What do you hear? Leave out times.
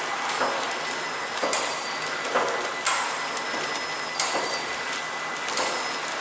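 Pillow-type flow packing machine running as it wraps face masks.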